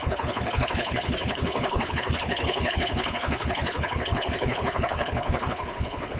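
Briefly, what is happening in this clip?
Small engine of a motorized outrigger fishing boat running steadily at low speed, an even, rapid putter.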